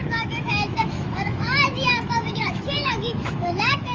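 Young girls' high-pitched voices, chattering and calling out while they play, over a steady low background noise.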